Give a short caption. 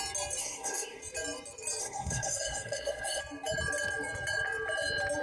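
Many sheep bells clanking and jangling unevenly at several pitches as a flock of sheep walks along a rocky path.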